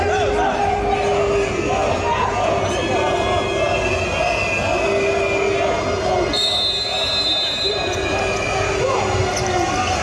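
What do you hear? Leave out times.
Futsal ball being kicked and bouncing on a hard indoor court, sharp knocks throughout, under the steady, repeating calls of voices in a large arena.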